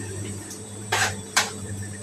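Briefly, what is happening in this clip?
Cutlery clinking against ceramic bowls and a metal pan while herbs are spooned out.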